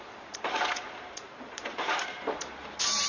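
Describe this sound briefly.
Socket ratchet clicking in short runs, with scattered small metal clicks, as valve cover bolts are cinched down in a star pattern.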